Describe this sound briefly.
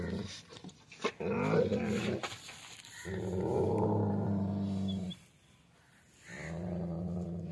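Dog growling.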